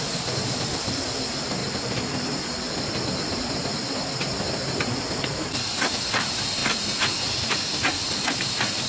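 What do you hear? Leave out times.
Hoe blade striking into wet soil while a trench is dug.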